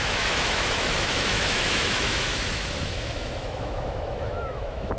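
Wind buffeting the microphone over waves washing against a rock breakwater. The hiss swells and fades in the middle.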